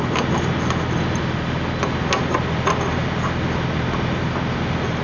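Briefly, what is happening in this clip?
Semi-truck diesel engine idling with a steady low hum, with a few sharp light clicks and knocks scattered through it from handling at the fuel pump.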